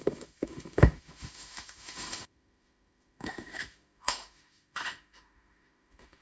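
Bubble wrap and a plastic sleeve crinkling and rustling as they are pulled off a boxed DVD set, with a dull knock on the tabletop about half a second in. After a short pause, a few light clicks and taps as small objects are handled on the desk.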